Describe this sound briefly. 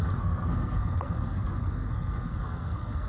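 Steady low rumble of a 1952 Morris Minor's side-valve four-cylinder engine and road noise, heard from inside the cabin while driving.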